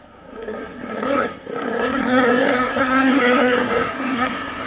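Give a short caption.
Dirt bike engine revving hard and easing off through the corners, heard from a camera mounted on the moving bike.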